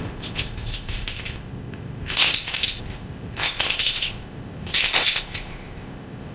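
Small plastic packaging being handled and crinkled, in three short rustling bursts about a second and a half apart, with fainter crackles before them.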